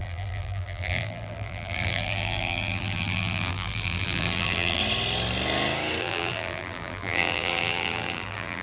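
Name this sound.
car engine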